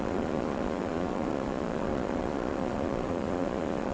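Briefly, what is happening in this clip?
Steady, unchanging hum of several tones from the level crossing's equipment while the barriers are down, over a background hiss.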